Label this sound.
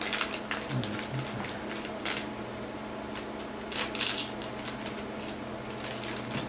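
plastic packaging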